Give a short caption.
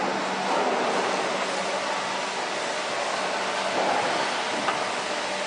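Steady machinery hum and rumble, with a low electric hum under it and scattered metallic clicks and knocks.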